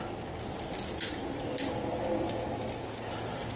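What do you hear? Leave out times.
Thin slices of chilled tapioca-starch and garlic cracker dough sizzling steadily in hot frying oil.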